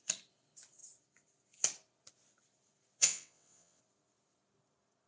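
Tarot cards being handled and set down on a table: three sharp slaps of card on the tabletop about a second and a half apart, with a few lighter card clicks between them.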